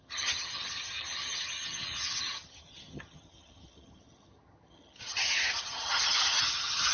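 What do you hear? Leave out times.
Compressed-air blow gun blasting air through a cut-open aluminum oil cooler to blow oil and aluminum particles out of its stacked channels. The air hisses in four long blasts with short pauses.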